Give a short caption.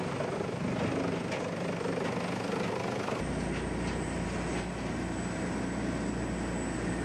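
Wood chipping machinery running and chewing through logs: a steady, heavy, loud machine din.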